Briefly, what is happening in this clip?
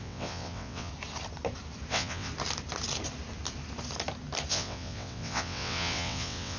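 Paper inserts, a cardboard CD sleeve and clear plastic bags being handled: irregular crinkling and rustling with light taps and clicks.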